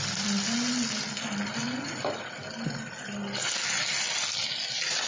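Thick tomato masala sizzling in a kadhai while a wooden spatula stirs and scrapes through it, with a few sharp knocks of the spatula against the pan.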